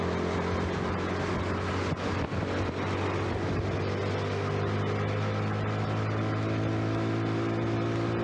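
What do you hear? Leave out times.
Yamaha underbone motorcycle's single-cylinder four-stroke engine running steadily while riding, its pitch drifting slowly down and back up with engine speed, over a steady hiss.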